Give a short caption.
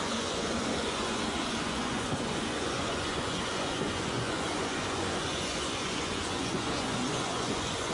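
A heritage railway passenger coach under way, heard from on board.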